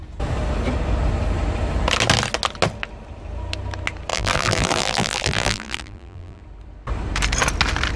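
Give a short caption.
Plastic toy blaster gun cracking and snapping under a car tyre, in several loud bursts of sharp cracks. In between come smaller clicks and rattles of broken plastic pieces.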